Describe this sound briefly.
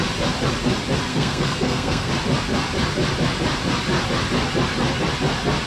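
Hunslet 0-6-0 saddle-tank steam locomotive running along the line: a steady hiss with a fast, even pulsing of exhaust beats and wheels on the rails.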